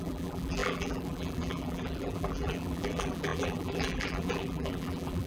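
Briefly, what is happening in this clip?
Pulsed shortwave diathermy unit running during treatment: soft, irregular ticks and clicks over a steady low hum.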